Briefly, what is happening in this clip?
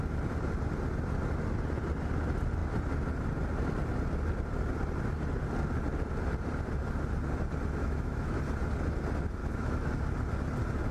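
Yamaha XT 660Z Ténéré's single-cylinder engine running at a steady cruising speed, mixed with wind noise from riding, holding an even pitch and level with no shifts or revving.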